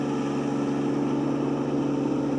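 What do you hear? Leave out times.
Yanmar SC2450 compact tractor's diesel engine running steadily as it plows snow, growing louder as the tractor drives closer.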